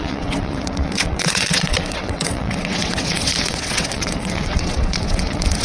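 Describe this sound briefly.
Plastic courier mailer and a plastic-wrapped parcel being handled, crinkling and crackling in irregular bursts.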